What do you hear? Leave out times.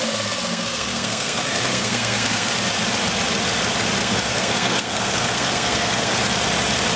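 Ferrari 250 GTO's carburetted 3-litre Colombo V12 being blipped during a tune-up.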